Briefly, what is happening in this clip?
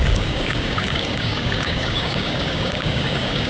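Heavy rain falling in a steady hiss, with gusty wind buffeting the microphone and scattered ticks of drops striking close by.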